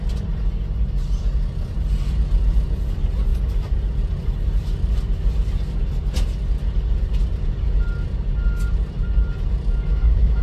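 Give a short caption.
Steady low rumble heard from inside a train cab.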